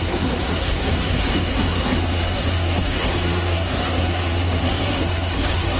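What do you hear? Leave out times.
Diesel commuter-train locomotive's engine running with a loud, steady low drone as it pushes its train away from the platform.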